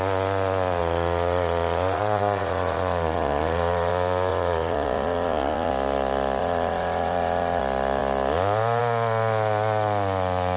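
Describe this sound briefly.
McCulloch Pro Mac 1010 two-stroke chainsaw sputtering in short bursts a few times.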